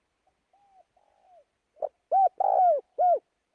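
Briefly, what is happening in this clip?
Spotted dove cooing.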